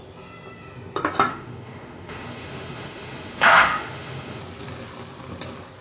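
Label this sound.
cooking pot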